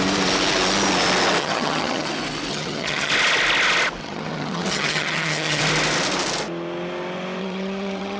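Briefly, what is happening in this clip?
Car-chase film soundtrack: a Lotus Esprit S1's engine revving hard, its pitch rising and falling again and again through gear changes, with tyre noise and skidding between. The sound changes abruptly at several points as the shots cut.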